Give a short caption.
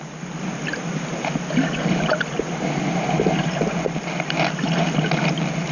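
Muffled underwater sound of moving water picked up by a submerged camera.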